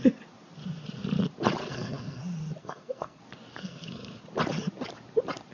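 A sleeping dog breathing in slow, rough, snore-like breaths, each breath drawn out over a second or so, with a few short clicks among them.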